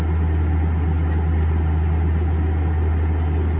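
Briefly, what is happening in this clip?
Steady low drone inside the cabin of an Airbus A320 standing on the ground.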